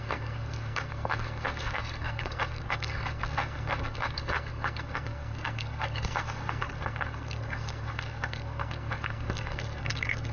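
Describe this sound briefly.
Close-miked eating by hand: wet chewing and mouth clicks from mouthfuls of dal and rice, with fingers squishing and scraping the rice on the plate. A steady low hum runs underneath.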